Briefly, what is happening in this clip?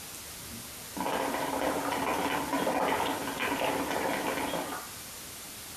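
Water bubbling in the glass base of an Elmas Nargile 632 Turkish narghile as a long draw is pulled through the hose.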